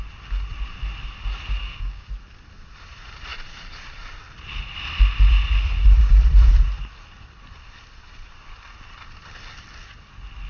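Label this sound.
wind noise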